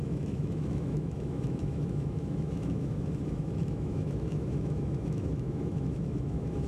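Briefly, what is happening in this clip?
Steady engine hum and rumble inside the cabin of an Embraer 190 jet airliner as it rolls on the ground, its two GE CF34 turbofan engines running at an even setting.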